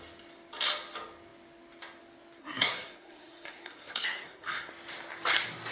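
The steel lid of a smoker built from a gas bottle is lifted and worked on its bent-strap hinges: a series of separate metal knocks and scrapes, roughly one a second, the loudest a little over two seconds in, over a faint steady hum.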